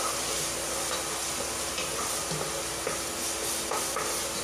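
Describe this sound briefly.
Wooden spoon stirring a thick onion, garlic and ginger paste that is frying in oil in a pot, with a steady faint sizzle and several sharp knocks of the spoon against the pot.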